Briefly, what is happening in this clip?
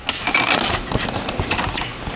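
Plastic screen bezel of an ASUS 1025c netbook being pried off with a plastic card. Its retaining tabs let go in a run of irregular clicks and cracks.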